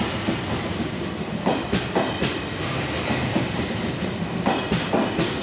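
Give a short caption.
TGV Réseau high-speed trainset rolling slowly past.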